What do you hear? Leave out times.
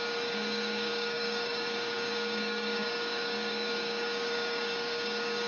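A compact router spinning on a LowRider CNC while it cuts MDF: a steady mechanical hum with a high whine.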